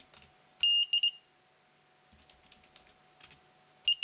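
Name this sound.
buzzer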